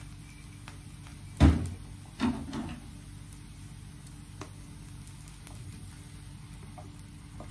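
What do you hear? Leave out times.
Pancake batter frying in a hot oiled pan, a steady faint sizzle.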